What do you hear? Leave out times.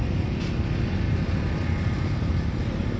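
Wind buffeting the phone's microphone: a loud, steady, irregular low rumble.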